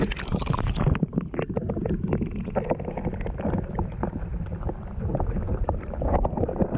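Muffled water sloshing and clicking against a camera housing as it dips into the lake; about a second in it goes under and the sound turns dull and bass-heavy.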